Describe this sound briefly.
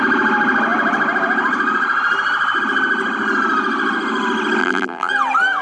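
Police car sirens, several at once.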